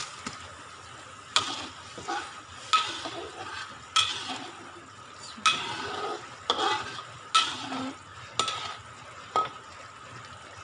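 Stainless steel ladle scraping and knocking against a wok, about nine strokes, as blended spice paste is stirred and sautéed. A steady sizzle of the paste frying in oil runs underneath.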